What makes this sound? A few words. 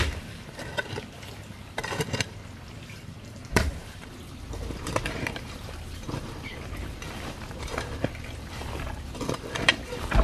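hoe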